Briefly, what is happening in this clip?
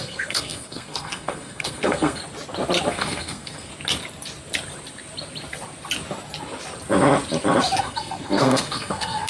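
Close mouth sounds of eating rice and curry by hand: chewing and lip smacks as a string of short soft clicks.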